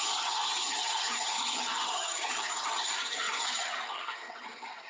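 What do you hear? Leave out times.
Engine lathe taking a light facing cut across a sawmill saw collar, cleaning up its crushed face.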